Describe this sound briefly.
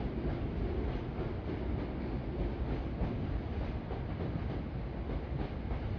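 Hankyu 1000 series electric train departing and running past, a loud steady rumble with wheels clacking over the rail joints.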